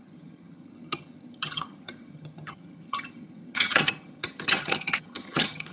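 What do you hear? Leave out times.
Drink-making sounds: liquid pouring into a glass, with scattered clinks and taps of glassware, ice and a plastic pouch.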